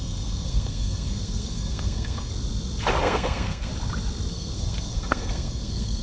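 Water sloshing and splashing, with one louder splash about three seconds in, over a steady high drone of insects.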